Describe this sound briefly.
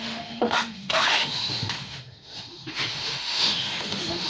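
Hand plastering trowel scraping and tapping wet cement mortar onto a concrete beam: a series of short scrapes and knocks.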